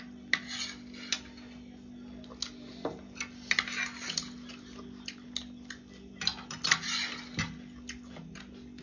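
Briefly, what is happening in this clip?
Metal spoons and forks clinking and scraping against plates as leftover food is scooped up, in irregular sharp clicks, over a steady low hum.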